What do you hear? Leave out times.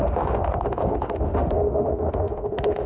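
Storm wind and heavy rain battering the microphone.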